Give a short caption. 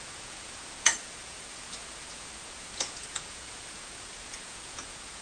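Metal fork clicking against a glass dish and a bowl while chicken strips are dipped in egg wash and flour.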